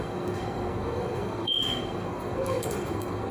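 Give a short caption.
Crab leg shell being cracked and picked apart by hand: sharp clicks and snaps.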